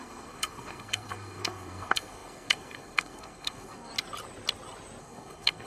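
Close-up chewing and lip-smacking while eating grilled chicken: short, sharp, wet mouth clicks coming irregularly, about twice a second.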